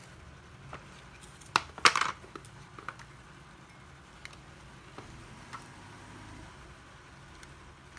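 Handling noises from a cordless drill battery pack and charger: a sharp click about one and a half seconds in, then a short clatter of plastic knocks, and a few faint taps later.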